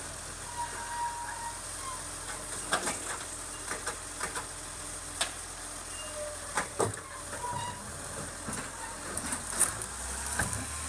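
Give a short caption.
Side-loading recycling garbage truck running at the kerb while its automated arm lifts and tips wheelie bins, with scattered knocks and clatters of the bins and their contents. There are changes in the engine note and short air-brake hisses.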